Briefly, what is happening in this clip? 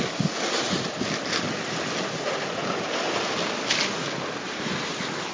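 Steady rushing noise of wet concrete being pumped from the pump hose into an insulating concrete form wall, with a few brief knocks.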